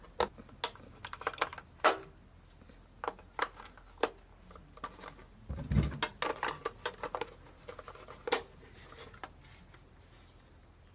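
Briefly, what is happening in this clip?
Sharp plastic clicks and rattles of a radio-control transmitter being handled while AA batteries are fitted into its battery compartment.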